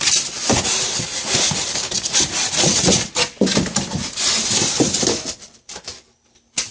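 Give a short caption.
Unboxing noise of a microwave oven's packing.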